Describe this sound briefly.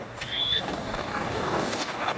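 Skateboard wheels rolling over pavement, broken by sharp clacks of the board popping and landing, across several clips cut one after another.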